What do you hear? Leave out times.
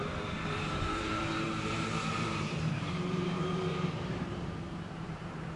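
A passing engine.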